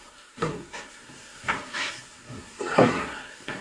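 Handling knocks and scrapes, about three of them: a stainless steel saucepan set down on a cloth-covered wooden table and a wooden chair moved as someone sits down, the loudest about three seconds in.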